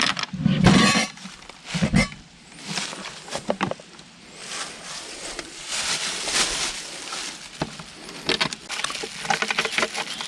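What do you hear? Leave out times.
Metal draw latches on a wooden tool-chest camp kitchen box clicking open and the lid knocking as it swings up.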